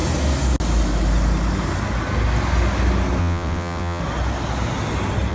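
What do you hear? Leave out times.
A city bus pulling away with its diesel engine running, over steady road traffic with cars passing close by.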